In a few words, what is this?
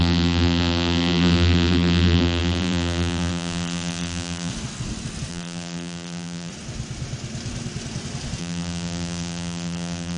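lawn mower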